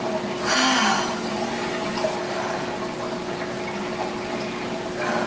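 A person breathing hard between exercise sets: one loud, breathy exhale about half a second in and a weaker one near the end, over a steady low hum.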